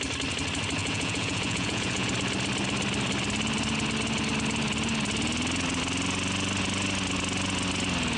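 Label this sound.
lawn mower engine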